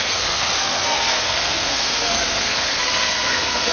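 Steady, even rushing noise, with faint distant voices now and then.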